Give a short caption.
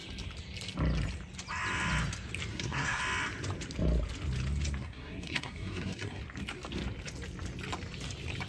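Wild boar rooting through soil with its snout, grunting and snuffling low and steadily, with many small clicks and scrapes of grit being pushed about.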